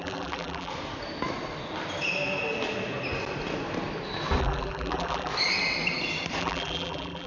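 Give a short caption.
Indoor racket-sport rally.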